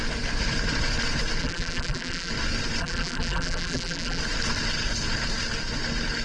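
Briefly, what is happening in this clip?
Solar Super Jet 430 inflatable jet boat running, its engine note steady under rushing, splashing water close to the hull.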